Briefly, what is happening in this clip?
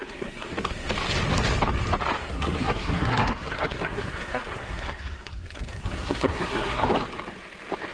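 Wind buffeting the microphone with tyre noise and rattling from a Trek Farley fat-tyre mountain bike riding a trail.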